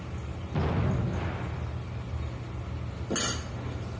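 Fork scraping and clinking in a bowl as powdered flavouring is mixed into cooked macaroni: a sudden scrape a little under a second in that fades away, and a short sharp noise just past three seconds, the loudest sound.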